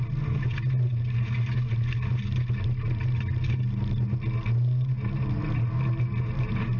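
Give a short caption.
Rally car engine at full race pace heard from inside the cabin, very loud, its note rising and dropping again and again as the car accelerates and backs off through the stage.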